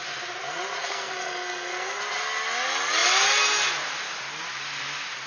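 Snowmobile engine revving up as it approaches, passing loudly close by about three seconds in, then fading with falling pitch as it goes away.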